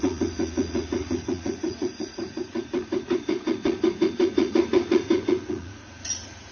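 Jeweller's blowtorch flame running with a rapid pulsing, about five or six pulses a second, while the bangle's join is soldered. The pulsing stops about five and a half seconds in, followed by one sharp click.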